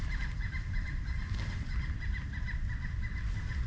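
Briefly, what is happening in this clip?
Belted kingfisher giving its rattling call.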